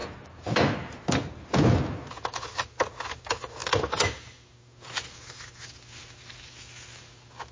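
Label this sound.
metal clunks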